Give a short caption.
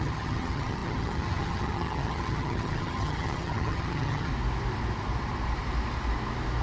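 Steady city road traffic: a continuous low rumble of passing vehicles, with no single vehicle standing out.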